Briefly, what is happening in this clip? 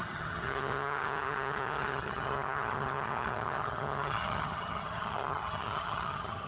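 Electric ducted fan on a 70mm RC F-16 jet whining as it flies past.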